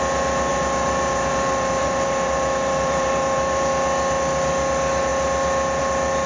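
Steady, loud machine drone from a taconite ore silo loading rail cars, with several held tones over a fast, low throb. No single part of the machinery stands out.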